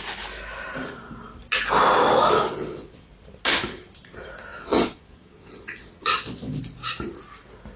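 A person blows his nose into a paper tissue: a loud rush of air lasting about a second, after some soft rustling. Then a metal spoon clinks and scrapes against ceramic plates several times.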